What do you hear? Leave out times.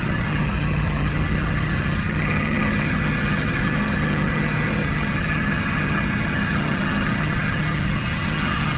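Trail bike engine running while riding.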